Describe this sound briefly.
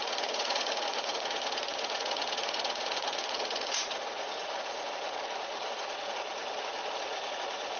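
8mm film projector running with a steady mechanical whir and clatter.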